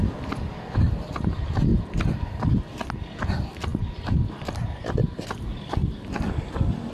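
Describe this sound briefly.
Rustling and irregular knocks from a phone carried against clothing.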